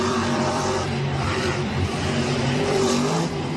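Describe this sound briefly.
Monster truck engine revving hard as the truck launches off a dirt jump.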